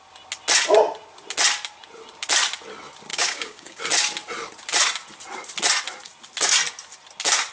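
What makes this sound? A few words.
BB pistol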